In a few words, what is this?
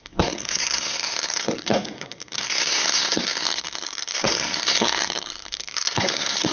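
firework cake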